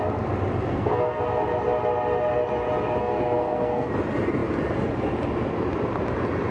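Diesel locomotive horn sounding a long chord blast at a grade crossing over the rumble of the passing train. The horn stops about three and a half seconds in, and the engine and wheel rumble carries on.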